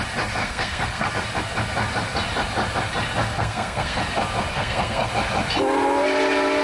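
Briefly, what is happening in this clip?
Southern Pacific 786, a 2-8-2 Mikado steam locomotive, approaching under steam, its exhaust chuffing and growing steadily louder.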